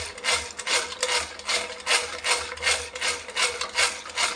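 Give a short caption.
Small hand-held electric beater whisking curd in a steel bowl.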